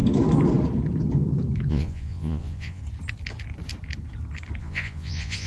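Cat crunching dry kibble: a run of small sharp clicks from its chewing. A low rushing noise starts suddenly at the outset and lasts about two seconds, louder than the chewing.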